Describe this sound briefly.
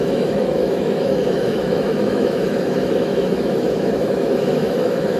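Forge running with a loud, low, steady rush while a knife blade heats inside it for annealing.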